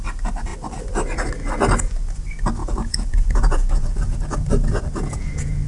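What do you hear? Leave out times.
Wing Sung 698 fountain pen with a gold fine nib writing on paper: a faint scratching of pen strokes with short pauses between them, neither quiet nor loud for a fountain pen, the nib giving some feedback on the paper.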